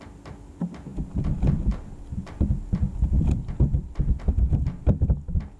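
A cat licking the camera right at the microphone: quick wet tongue strokes and rubbing, several a second, turning loud about half a second in.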